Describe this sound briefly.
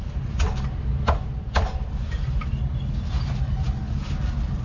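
A heavy cleaver chops through roast meat onto a thick round wooden chopping block.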